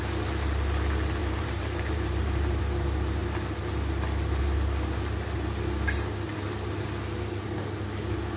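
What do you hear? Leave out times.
Poori deep-frying in hot oil: steady sizzling and bubbling over a low hum, with a few sharp clicks.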